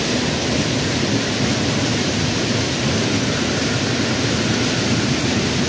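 A steady, even hiss of outdoor background noise with no distinct events.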